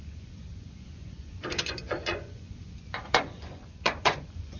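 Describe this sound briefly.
Irregular clusters of short, sharp metallic clicks and clacks from hand work on copper refrigerant tubing as a replacement liquid-line filter drier is fitted, over a steady low background rumble.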